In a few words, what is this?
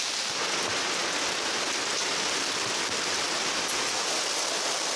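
rain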